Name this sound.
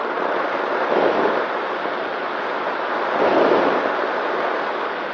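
wind noise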